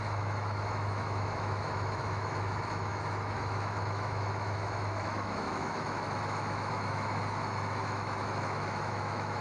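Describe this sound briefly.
Tugboat's diesel engine running steadily while towing a barge, a loud, even drone heard from inside the hull with a strong low hum.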